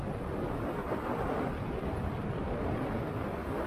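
Steady rush and low rumble of wind and riding noise on a head-mounted action camera while cycling.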